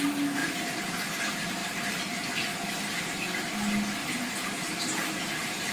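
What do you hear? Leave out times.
Water running steadily from a bidet's mixer tap into its ceramic bowl, a thin stream splashing onto the porcelain.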